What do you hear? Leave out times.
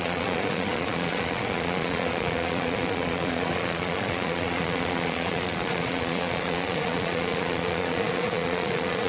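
Road and engine noise heard inside a vehicle's cabin while it cruises on a highway.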